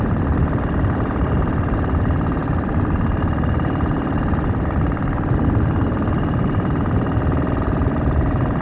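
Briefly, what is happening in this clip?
A wooden boat's engine running steadily under way, mixed with wind and splashing water.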